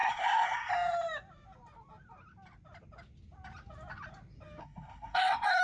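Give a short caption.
Gamecock roosters crowing.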